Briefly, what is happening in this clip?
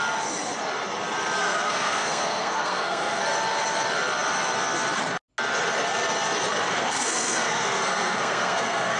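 Indistinct voices over a steady, dense background noise.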